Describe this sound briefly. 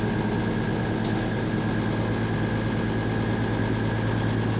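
Truck-mounted hydraulic crane working, its truck engine running steadily to drive the crane's hydraulics, a continuous drone with a low hum and a whine.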